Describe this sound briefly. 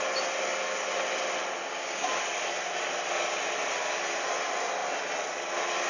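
Bobcat S130 skid-steer loader's diesel engine running under load as the machine levers itself up on its bucket and climbs into a dump truck bed.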